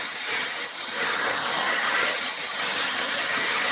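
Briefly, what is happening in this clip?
Spray welding torch flame hissing steadily as it heats a cast iron cylinder head to a cherry-red glow, a stage of preheating for spray welding.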